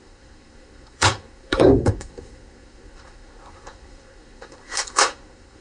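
Dart gun's mechanism clicking and snapping: a sharp click about a second in, then a louder snap with a short rattle, a couple of faint ticks, and a quick double click near the end.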